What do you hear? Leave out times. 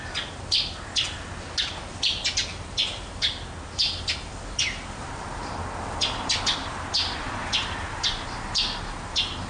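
A flock of Eurasian tree sparrows chirping.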